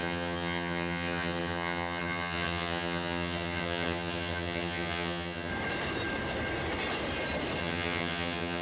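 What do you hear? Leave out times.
Double-stack intermodal freight train's well cars rolling steadily past on the rails at close range, with a thin, high wheel squeal over the running noise.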